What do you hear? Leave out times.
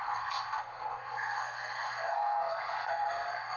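Class 201 'Hastings' diesel-electric multiple unit under way, heard from inside its rear cab: a steady engine hum and a slightly wavering whine over the continuous running noise of wheels on rail.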